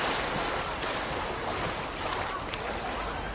Shimen, New Taipei City - Waves
桃園縣 (Taoyuan County), 中華民國, 25 June 2012